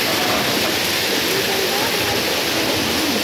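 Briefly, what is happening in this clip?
Steady rush of running water, with faint voices of people talking in the background.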